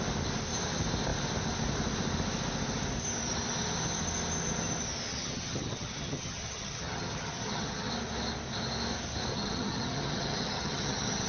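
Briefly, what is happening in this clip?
Bangkok canal taxi boat running at speed: its engine drones loud and steady with a high whine over it, and water spray rushes along the hull.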